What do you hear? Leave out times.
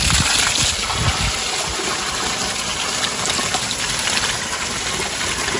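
Water gushing from an open garden hose and splashing onto the dirt and grass.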